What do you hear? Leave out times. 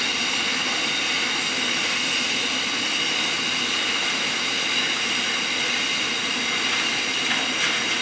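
Coal train hopper wagons rolling steadily past, with a continuous high ringing from the wheels on the rails.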